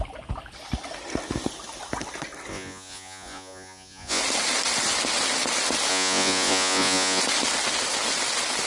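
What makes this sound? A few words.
rain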